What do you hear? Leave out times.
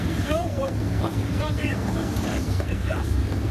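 Dirt super late model race car engines running on the track.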